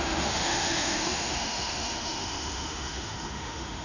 Sound effects > Vehicles
car rain 01
A recording of a car passing by on Insinöörinkatu 30 in the Hervanta area of Tampere. It was collected on November 7th in the afternoon using iPhone 11. There was light rain and the ground was slightly wet. The sound includes the car engine and the noise from the tires on the wet road.
car, engine, rain, vehicle